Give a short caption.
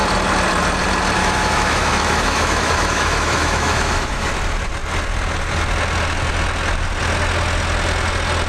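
Diesel engines of a procession of Massey Ferguson tractors running at low revs as they drive slowly past one after another, a steady low engine drone.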